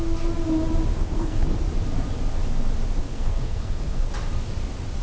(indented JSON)
{
  "title": "중도 부두 Jung Island disused wharf gusty day March2020",
  "date": "2020-03-21 14:00:00",
  "description": "중도 부두 (中島) Jung Island disused wharf_gusty day_March 2020...a quiet place, small sounds and sounds from a distance are audible....sounds that arrive under their own power or blown on the wind....listening at open areas on the wharf, and cavities (disused ferry interior, cavities in the wharf structure, a clay jar)….in order of appearance…",
  "latitude": "37.88",
  "longitude": "127.70",
  "altitude": "76",
  "timezone": "Asia/Seoul"
}